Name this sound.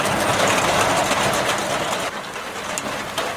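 rain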